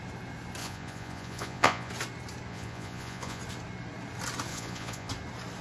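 Foil-lined metal pizza tray set onto an oven rack: one sharp clank about one and a half seconds in, then a few lighter taps and scrapes as it is pushed into place, over a steady low hum.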